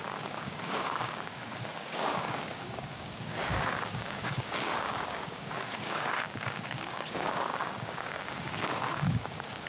Unnamed Road, Prestatyn, UK - Gronant Beach Walking Meditation
Kinh Hanh (walking meditation) eastwards, towards the lighthouse, along the sand and gravel beach path. Recorded on a Tascam DR-40 using the on-board microphones as a coincident pair with windshield. Low-cut at 100Hz to reduce wind and handling noise.
8 August 2017, ~10:00